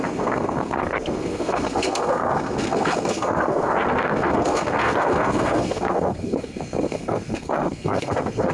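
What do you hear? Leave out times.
Mountain bike descending a rough dirt trail at speed: tyres rolling and skidding over dirt, rocks and leaf litter, with the chain and frame rattling and knocking over bumps, and wind buffeting the helmet-camera microphone.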